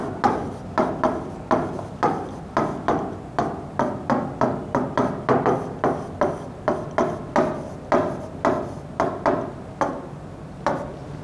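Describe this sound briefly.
Marker tip clicking and tapping against a whiteboard as a word is handwritten.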